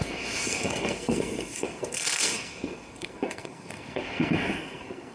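Fireworks and firecrackers going off as scattered sharp pops and bangs, with one louder burst about half a second long a little past one and a half seconds in.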